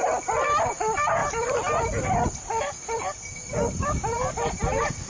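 A pack of beagles baying together while running a rabbit, many short overlapping bays from several hounds.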